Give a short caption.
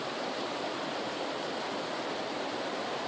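Fast-flowing Himalayan river rushing steadily, an even wash of white-water noise with no breaks.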